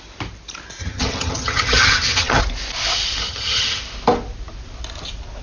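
A person eating spaghetti with a fork: light clicks and scrapes of the fork, and a soft slurping hiss in the middle. Two sharp knocks come about two and a half seconds in and again near four and a half seconds.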